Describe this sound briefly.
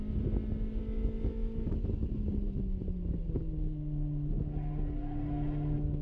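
Honda Civic's D16A6 SOHC four-cylinder engine heard from inside the cabin, running at high revs under load on track.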